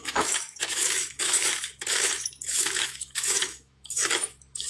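Rhythmic metallic rasping from hand work on metal, about two strokes a second with a short pause near four seconds, over a faint steady low hum.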